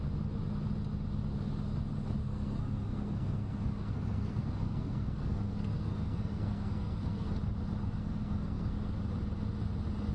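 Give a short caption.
Steady multi-rotor drone motor and propeller hum with a few fixed low tones.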